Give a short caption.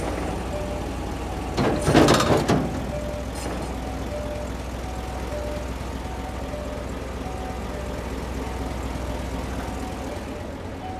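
Isuzu Giga truck's diesel engine idling steadily.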